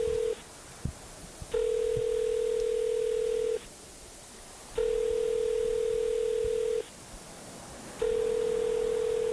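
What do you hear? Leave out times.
Telephone ringback tone heard over the line while an outgoing call rings unanswered.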